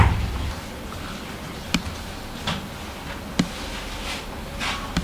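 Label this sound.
knocks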